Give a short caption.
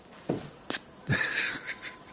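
A man's quiet breathing in a pause after laughing: a few short breaths out through the nose.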